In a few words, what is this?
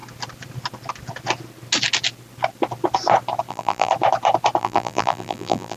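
stencil dabbing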